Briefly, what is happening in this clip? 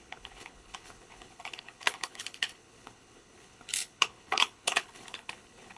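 A screwdriver turning screws out of the plastic case of a Brother FB-100 floppy disk drive: a run of irregular small clicks with a few short scrapes, fast-forwarded.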